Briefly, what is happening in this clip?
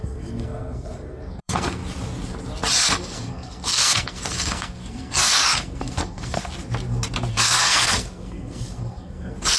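Small XC75 carbon-steel knife blade cutting through braided cord on a plastic cutting mat, two short crunching cuts.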